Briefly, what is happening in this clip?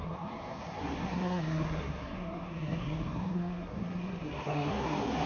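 Street traffic: a car engine running close by.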